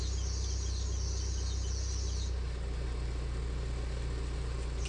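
2004 Mahindra Scorpio engine idling, with a high squeal from its slightly loose A/C drive belt. The squeal stops about halfway through and comes back near the end.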